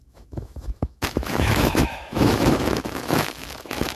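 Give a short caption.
Close crinkling, rustling handling noise on a phone's microphone as it is gripped and moved.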